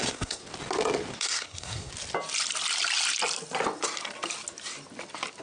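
A plastic bag rustles briefly, then come pot sounds: liquid splashing and bubbling in a non-stick pan, with scattered light clinks and knocks of utensils against it.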